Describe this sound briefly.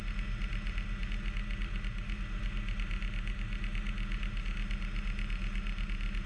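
Bell 206A helicopter in flight, heard from inside the cabin: a steady loud drone of turbine engine and rotor with a rapid, even beat from the main rotor, and a thin steady whine over it.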